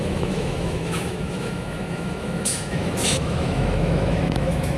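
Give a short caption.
Cabin noise inside a MAN A22 diesel city bus on the move.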